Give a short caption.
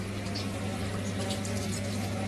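Water running from a kitchen tap into a glass jar, with a few faint ticks and a steady low hum underneath.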